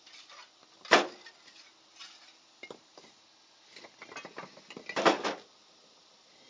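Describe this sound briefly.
Irregular sharp metallic clinks and knocks of hand tools at construction work, some ringing briefly.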